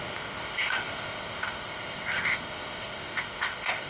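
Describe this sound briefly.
Irregular light clicks and knocks as a Peugeot 406 starter motor is handled and turned over in the hands, its metal housing and parts tapping and clinking.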